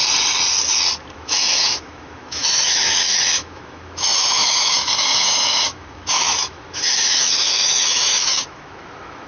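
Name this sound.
aerosol spray can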